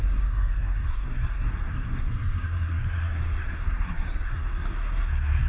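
Steady low engine and road rumble of a moving vehicle, heard from on board.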